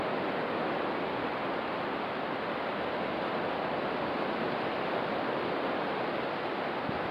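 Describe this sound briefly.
Rushing water of a natural rock water slide.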